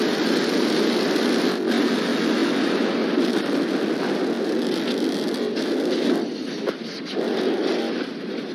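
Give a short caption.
Starship SN8's Raptor rocket engines relighting for the landing burn.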